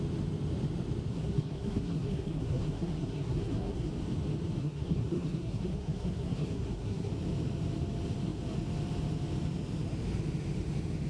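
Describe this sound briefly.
Steady roar of a Boeing 757's jet engines and rushing air, heard from a window seat in the cabin during the descent to land, with a steady low hum under it.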